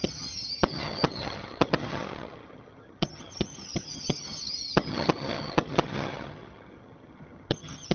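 Phantom End of the Road multi-shot fireworks cake firing in three volleys about four seconds apart. Each volley has a wavering whistle that falls slightly in pitch, a string of sharp bangs and a hissing rush that fades.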